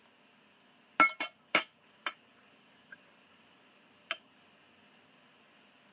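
Metal spoon clinking against a dish while scooping up rice: four sharp clinks in quick succession about a second in, then one more about two seconds later.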